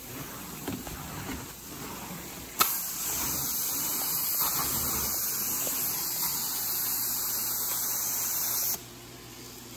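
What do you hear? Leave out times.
Carpet-cleaning equipment running, with irregular knocks and bumps.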